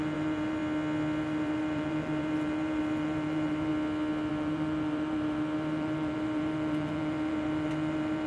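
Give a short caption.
Jet engines of an Airbus A321 heard from inside the cabin during the climb.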